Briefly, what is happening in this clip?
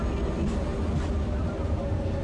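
Double-deck electric commuter train pulling out of an underground station, its steady running noise filling the platform.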